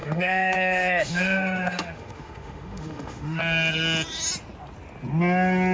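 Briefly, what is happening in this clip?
A flock of sheep bleating.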